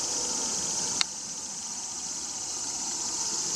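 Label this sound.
insects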